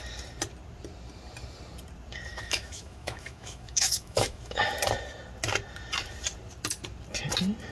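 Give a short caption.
Metal putty knife being worked under a laptop's lithium-polymer battery cells to cut the adhesive that holds them to the case: irregular clicks and short scrapes of the blade against the cells and aluminium case.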